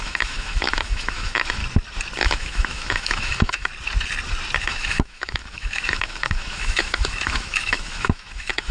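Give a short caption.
Mountain bike being ridden over a rough trail: a low rumble of tyres on the ground, with the bike rattling and knocking in many sharp, irregular clatters.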